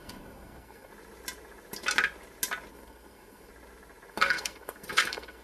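A series of light, sharp clinks, about six, unevenly spaced and louder in the second half.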